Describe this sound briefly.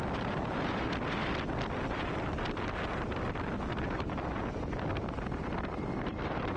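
Wind rushing over the microphone on a moving motorcycle, with the engine running steadily underneath, partly buried by the wind.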